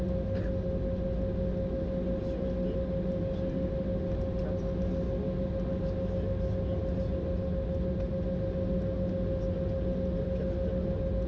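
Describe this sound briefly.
Cabin noise of an Embraer 190 airliner taxiing on its GE CF34 turbofans: a steady low rumble with a constant mid-pitched whine.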